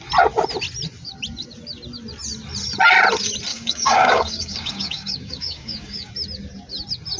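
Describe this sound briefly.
Chicks peeping in quick, high chirps while chickens cluck, with a few louder calls now and then.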